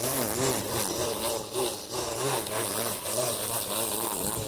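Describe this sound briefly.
Corded electric string trimmer running, its motor whine wavering in pitch as the line cuts grass.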